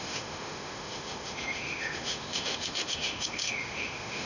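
Small knife carving a block of hoof fungus (Fomes fomentarius), a run of short, quick shaving cuts that thicken in the second half. Faint bird chirps twice.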